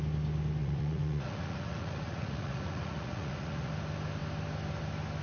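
Ram 1500 pickup's engine idling steadily, a little quieter after about a second and a half.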